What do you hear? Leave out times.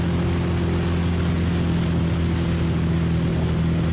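Towboat engine pulling a wake surfer up from the water.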